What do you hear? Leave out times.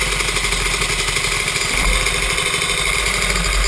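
Dirt bike engine running at low speed, pulling steadily along a narrow trail.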